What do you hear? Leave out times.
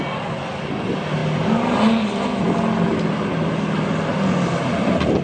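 Chevrolet Silverado HD pickup's engine working hard under load as it drags a truck-pull sled, its note wavering around high revs, with a thin high whine over it.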